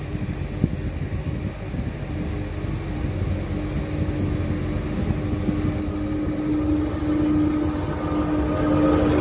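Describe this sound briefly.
RegioJet electric locomotive hauling a passenger train, arriving along the platform, growing steadily louder as it approaches.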